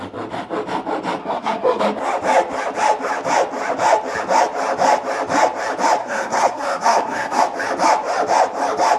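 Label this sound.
handsaw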